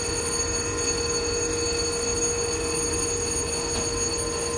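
Stationary HXN5 (GE ES59ACi) diesel locomotive giving off a steady mechanical hum, with a low rumble and several steady high whining tones.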